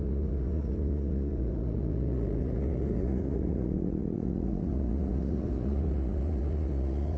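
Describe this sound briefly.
Kawasaki ZX-25R's 249 cc inline-four engine through an aftermarket DX Generation Pro Race exhaust.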